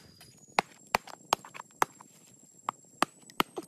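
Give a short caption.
Machete blades chopping into a fire-blackened bamboo tube.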